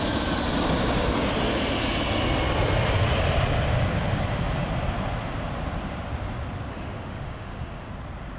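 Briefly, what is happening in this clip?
A Boeing 747's four jet engines passing low overhead on approach.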